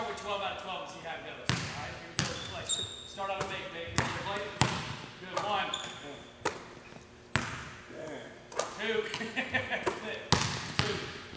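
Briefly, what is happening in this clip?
Basketballs bouncing on a hardwood gym floor, irregular thuds throughout from dribbles and loose balls, with people talking in the background.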